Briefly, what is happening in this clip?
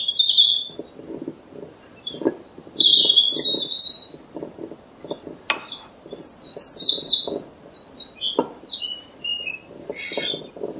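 Small birds chirping and twittering in bursts of short high calls with brief pauses between. A quieter, rapid low clatter runs underneath in a few stretches.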